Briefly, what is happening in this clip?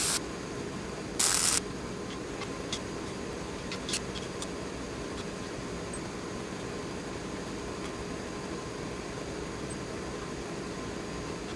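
Short bursts from a Lincoln Square Wave TIG welder's arc, a hiss, as small brackets are tack-welded onto a steel tube frame.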